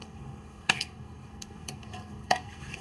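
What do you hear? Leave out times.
A serving spoon knocking against a clay pot and a plate as food is dished out.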